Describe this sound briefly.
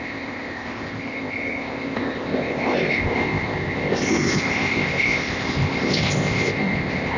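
Steady rumble of a Tokaido Shinkansen bullet train running at speed, with a thin steady high whine, heard inside its washroom.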